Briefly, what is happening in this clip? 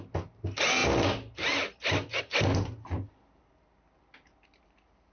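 Cordless drill-driver running in short bursts, driving the screws that fasten the door lock switch into the door opening of a Samsung front-loading washing machine.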